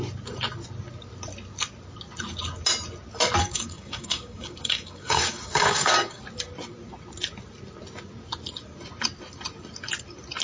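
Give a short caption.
Close-miked eating by hand: chewing and mouth sounds on mutton and rice, broken by many sharp clicks and taps of fingers and food against a steel plate.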